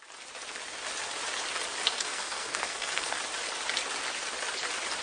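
Filet mignon searing in a stovetop grill pan: a steady sizzle with a few small pops. It fades in after a short moment of silence at the start.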